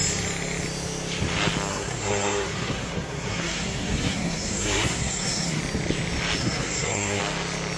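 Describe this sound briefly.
450-size electric RC helicopter flying overhead: a steady motor and rotor whine that shifts in pitch as it manoeuvres.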